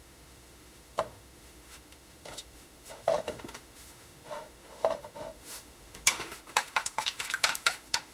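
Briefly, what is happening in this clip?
Wire whisk beating eggs and milk in a plastic measuring jug.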